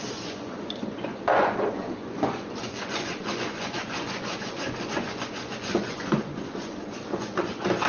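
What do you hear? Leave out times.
Toothbrush scrubbing the plastic floor head of a Shark cordless stick vacuum, a continuous scratchy rubbing, with a few sharp knocks of plastic against the countertop.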